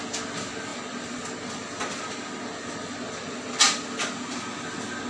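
Steady mechanical hum of a refrigerated cake display chiller, with a few sharp clicks and knocks; the loudest knock comes about three and a half seconds in.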